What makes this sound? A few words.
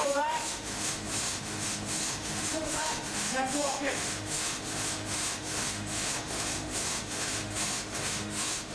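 crosscut saw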